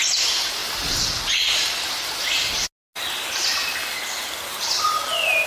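Jungle ambience: a steady hiss of water under high bird calls that sweep downward. The sound cuts out to silence for a moment about three seconds in, then comes back, and wavering whistled bird calls rise and fall near the end.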